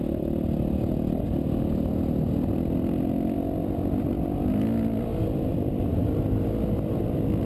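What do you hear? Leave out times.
Off-road motorcycle engine running while the bike is ridden over gravel. The engine note rises and falls with the throttle.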